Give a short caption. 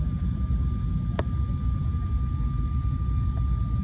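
Steady airliner cabin noise during the descent to land.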